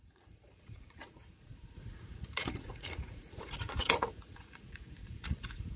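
Plastic toy vehicles and figures clicking and knocking together as they are handled on a wooden table: a few scattered sharp taps over low handling noise.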